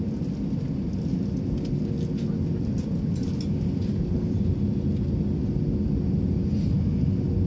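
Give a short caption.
Jet airliner engines and cabin heard from inside during taxi.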